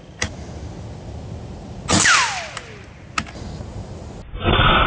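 A shot from a .25-calibre AEA HP Standard Custom PCP air rifle about two seconds in, with the pellet hitting a steel knockdown target that rings with a tone falling in pitch. Single sharp clicks come shortly before and after it, and a rush of noise sets in near the end.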